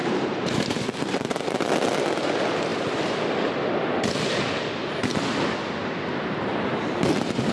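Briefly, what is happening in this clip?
Aerial fireworks barrage: gold shells bursting and crackling without a break, many sharp reports overlapping into one continuous, dense din.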